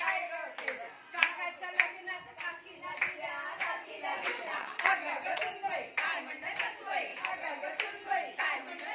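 Hand clapping in a steady rhythm, about two claps a second, with women's voices going on over it during a group game.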